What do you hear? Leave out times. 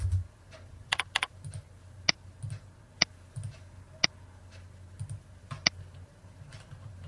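Computer keyboard and mouse clicks.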